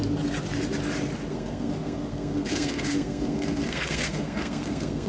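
Soft rustling and crackling of thin, dry grill-baked flatbreads being bent and handled by hand, in several short bursts over a faint steady hum.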